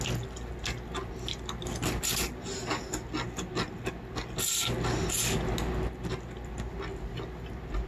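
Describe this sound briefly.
Close-up eating sounds of cold buckwheat noodles in broth: wet chewing and mouth clicks.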